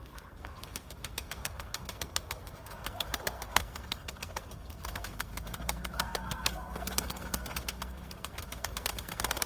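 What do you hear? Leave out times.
A flock of domestic pigeons coming down to the ground: wing flaps and many quick sharp clicks and taps.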